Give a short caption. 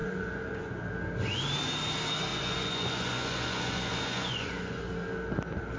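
Long Island Rail Road M7 railcar restroom: the sink faucet running and the toilet flushing, heard as several hissing rushes of water and air over a steady high tone.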